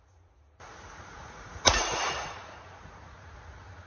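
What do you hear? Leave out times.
CZ 75 SP-01 pistol firing eleven single shots, each with a short echo.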